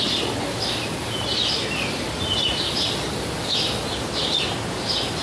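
A small bird chirping: short, high, slightly falling chirps repeated irregularly, about one or two a second, faint over a steady background hiss.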